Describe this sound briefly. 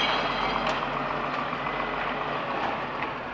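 Peterbilt 320 side-loader garbage truck's diesel engine running hard and revving up and down close by while its automated arm and packer work.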